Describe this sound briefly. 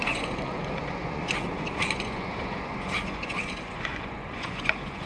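Fly-fishing tackle handled during a cast and line retrieve: irregular light clicks and ticks from the rod, reel and line, over a steady background rush.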